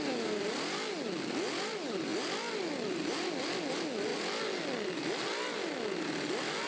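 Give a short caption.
A small homemade four-stroke rotary-valve model engine running on glow fuel.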